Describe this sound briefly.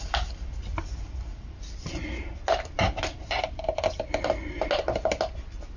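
Scattered light clicks and short scrapes of a plastic measuring spoon working in a spice jar as ground cumin is measured out.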